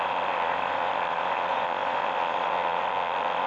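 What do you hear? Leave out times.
Steady cockpit drone of a Zenith 750 Super Duty's turbocharged Viking 180 engine and propeller, throttled back to reduced power on final approach.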